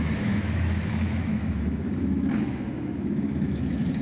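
Cruiser motorcycle engine running loud through its black exhaust pipes as the bike rides slowly past, heard in an underground concrete parking garage.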